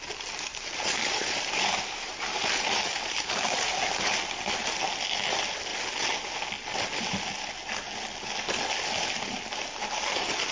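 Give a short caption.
Plastic cling film crinkling loudly as it is pulled and pressed down over glass measuring jugs of liquid glaze.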